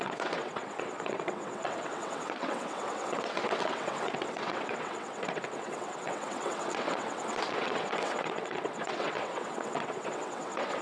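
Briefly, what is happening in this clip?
Aerial firework shells bursting in rapid, irregular succession: many sharp bangs and pops over a continuous crackle.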